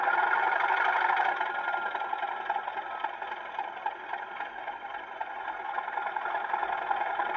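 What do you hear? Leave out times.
Sound decoder in a Bachmann OO-gauge class 37 model locomotive playing a recorded English Electric diesel cold start through its small speaker. A few short bursts come first.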